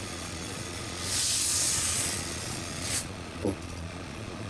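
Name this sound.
steam iron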